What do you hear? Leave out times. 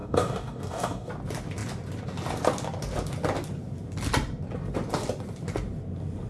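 Cardboard hobby box of trading cards being opened and its foil card packs handled: rustling and crinkling packaging and a pack wrapper being torn, with irregular sharp taps and clicks from the box and packs.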